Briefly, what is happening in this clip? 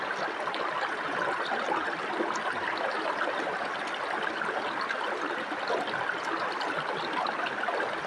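Shallow stream running over rocks, a steady rushing and trickling, with a few small clicks scattered through it.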